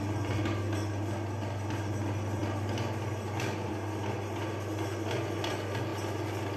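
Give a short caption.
Scattered knocks and clatter of parts being handled.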